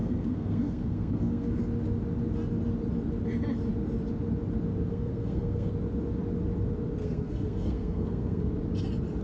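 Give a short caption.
Steady cabin drone of an Airbus A330neo taxiing, its Rolls-Royce Trent 7000 engines at low power, with a constant hum tone in it and background voices in the cabin.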